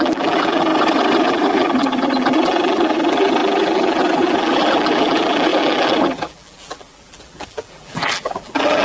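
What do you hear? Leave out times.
Bernina B 570 QE sewing machine stitching binding onto a quilted cushion.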